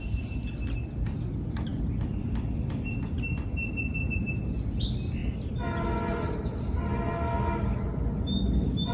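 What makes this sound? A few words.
train horn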